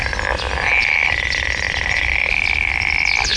Gmina Tykocin, Poland - great reed warbler and marsh frogs soundscape ...
Kiermusy ... great reed warbler singing ... frog chorus ... sort of ... pond in hotel grounds ... open lavalier mics either side of a furry tennis bat used as a baffle ... warm sunny early morning ...
13 May 2014, 05:10